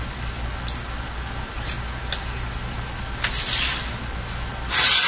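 A paper trimmer being used on a strip of cardstock: quiet handling with a few light ticks, then near the end a short scraping rush ending in a click as the blade carriage is pushed along its track to cut.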